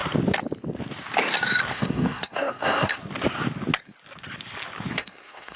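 A long-handled tool knocking and scraping against cut blocks of lake ice floating in water, prying the first block loose: several sharp knocks a second or two apart, with scraping between.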